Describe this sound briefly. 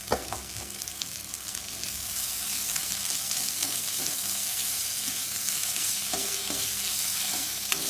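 Sliced onions and ginger garlic paste sizzling in hot oil in a metal kadai, stirred with the utensil scraping and clicking against the pan.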